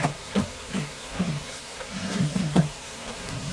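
Scattered light clicks and knocks from a plywood shelf on metal ball-bearing drawer slides as it is handled and pushed into a cabinet opening, with a few dull low thuds.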